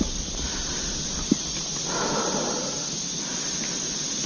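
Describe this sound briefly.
Mountain bike rolling across mown grass, with tyre rustle and small knocks and rattles from the bike. A steady high-pitched chorus of insects runs underneath.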